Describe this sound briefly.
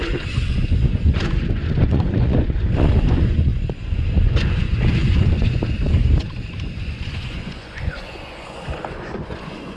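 Wind buffeting a helmet or body camera's microphone, mixed with the rumble of mountain-bike tyres on dirt and the bike's knocks and rattles over bumps during a downhill ride.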